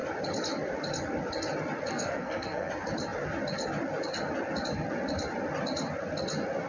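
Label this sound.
knitting needles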